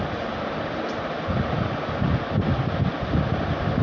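Steady fan noise with low, irregular rumbling on the microphone, loudest about two and a half seconds in.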